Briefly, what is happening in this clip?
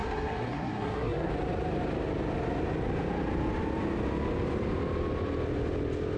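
Go-kart engine heard from on board at racing speed, its note rising and falling with the throttle through the corners. A few brief knocks come through along the way.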